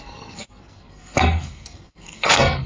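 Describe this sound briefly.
Kitchen handling sounds from a cast-iron pot, its wooden lid and a tabletop gas burner: about half a dozen sharp knocks and clunks, each dying away quickly.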